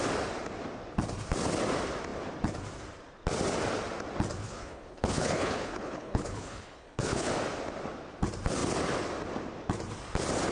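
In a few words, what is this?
firework cake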